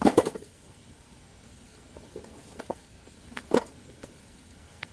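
A quick cluster of sharp knocks, followed by a few lighter knocks about three seconds in and again just before four seconds.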